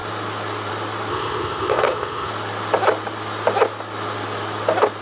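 Steady low hum inside a car's cabin, with a pair of quick clicks about once a second, four times.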